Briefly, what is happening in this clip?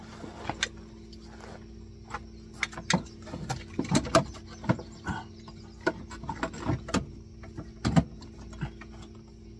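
Irregular metallic clicks, knocks and scrapes as a winch mounting bracket is handled and fitted against the four-wheeler's front frame.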